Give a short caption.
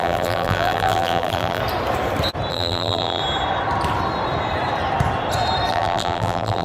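Volleyball tournament hall din: many voices from players and spectators across the courts, echoing in the large room, with sharp smacks of volleyballs being passed and hit.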